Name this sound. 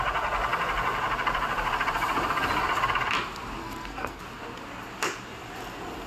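ball bearing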